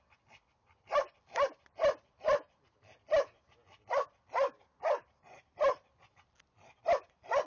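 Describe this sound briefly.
A young Posavac hound barks repeatedly, baying at wild boar in a training pen. There are about twenty-two sharp barks, coming in quick runs of two to four with short pauses between.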